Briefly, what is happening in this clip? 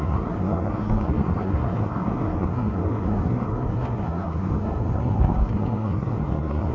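Steady tyre and engine road noise inside a car cabin cruising on a motorway at about 50 to 60 mph.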